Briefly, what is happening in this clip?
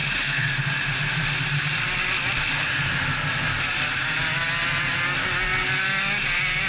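TM KZ 125cc two-stroke shifter kart engine running at race pace, its revs climbing and falling again and again through the lap.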